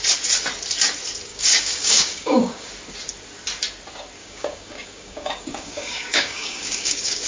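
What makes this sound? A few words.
handling noise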